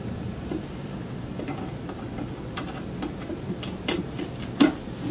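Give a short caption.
Screwdriver driving a screw by hand into a cigar-box diddley bow, giving scattered, irregular clicks and creaks.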